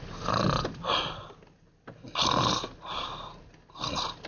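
A man snoring in his sleep: three rasping snores about a second and a half apart.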